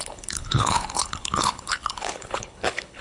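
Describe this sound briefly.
Close-miked chewing of crunchy pickled-chili okra.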